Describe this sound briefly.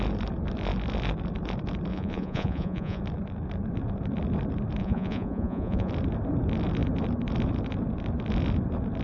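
Wind buffeting the microphone of a camera on a moving bicycle, a steady crackling rush with road and tyre rumble underneath.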